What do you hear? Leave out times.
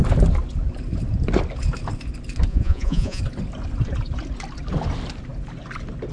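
Wind buffeting the microphone and choppy lake water lapping against a bass boat's hull, with scattered small knocks and clicks.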